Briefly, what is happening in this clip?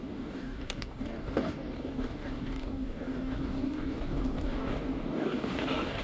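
Mountain bike being ridden on a dirt trail: tyres rolling over the ground with frequent sharp clicks and rattles from the bike.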